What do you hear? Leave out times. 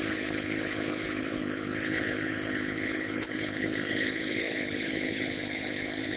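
S Raja walk-behind power tiller's engine running steadily under load as its rotary blades churn stubble-covered paddy soil, growing slowly fainter as the machine moves away.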